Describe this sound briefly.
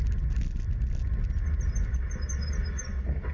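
Heavy, steady low rumble of a bicycle-mounted camera rolling over concrete, with vibration and wind on the microphone.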